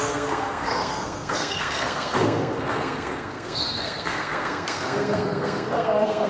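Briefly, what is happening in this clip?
Table tennis balls being struck by bats and bouncing on the tables, short high pings at irregular intervals from several rallies at once, with people talking throughout.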